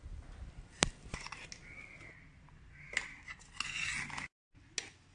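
Chopped onion, tomato and crushed ginger-garlic being tipped into a metal pressure cooker pot: a few sharp clicks and taps, then a scraping rustle about two and a half to three and a half seconds in.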